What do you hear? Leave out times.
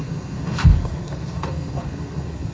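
A few short knocks and clicks from a person and a dog shifting about on a wooden floor.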